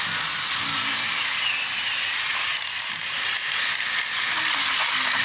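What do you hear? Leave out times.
Battery-powered Thomas & Friends toy trains running on TOMY plastic track.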